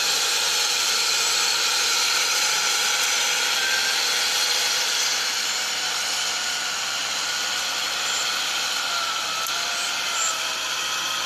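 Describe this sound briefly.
Kubota M6040SU tractor's diesel engine running steadily under load while it drives a rotary tiller through wet paddy mud.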